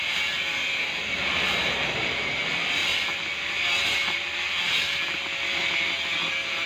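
Power tool grinding granite: a steady whine over a gritty hiss that runs without a break.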